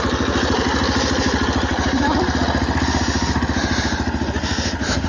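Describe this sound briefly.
Single-cylinder engine of a Hero XPulse motorcycle running with an even, rapid putter.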